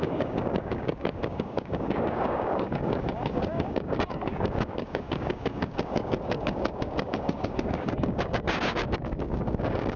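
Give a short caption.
Wind rushing over the camera's microphone during a tandem parachute descent under an open canopy. It is loud and steady, with a rapid flutter and a few sharper gusts.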